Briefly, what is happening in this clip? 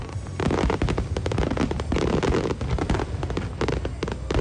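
Fireworks display.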